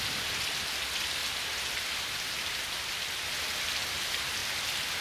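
Heavy rain pouring down steadily, an even hiss of a dense downpour with no break.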